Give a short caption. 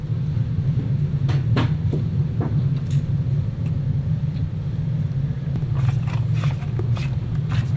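A metal spatula knocking and scraping in a large cast-iron cauldron as dakgangjeong sauce is cooked and fried boneless chicken is tossed in it, over a steady low hum.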